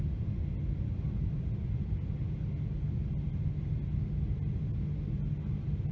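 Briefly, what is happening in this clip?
Boeing 777-300ER cabin noise on final approach: a steady deep rumble of airflow and its GE90 engines.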